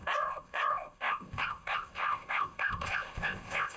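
A dog yelping and whining in a rapid series of short, arched cries: the distress of a pet just left alone by its owner.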